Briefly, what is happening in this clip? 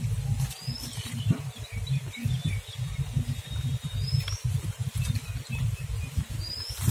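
Charred, dried banana-leaf wrapping rustling and crackling as hands peel it off a clay-baked whole chicken (mandoori chicken). Under it is a low, uneven rumble of wind on the microphone, and three short rising bird chirps come through.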